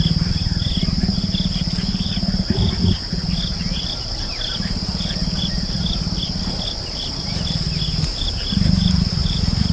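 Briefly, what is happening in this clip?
A mating pair of leopards growling low and repeatedly.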